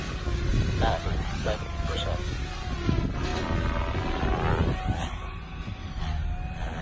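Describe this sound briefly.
SAB Goblin 500 Sport electric RC helicopter flying overhead.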